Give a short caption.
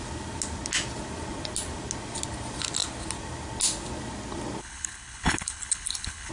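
Irregular, sharp metal clicks and ticks of a hook pick working the pins inside an American Lock 1100 padlock held under a tension wrench; the clicks are pins setting as the pick lifts them.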